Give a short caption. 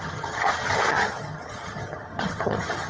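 Plastic wrapping crinkling and crackling as it is pulled off an item by hand, in irregular bursts with a few louder crackles.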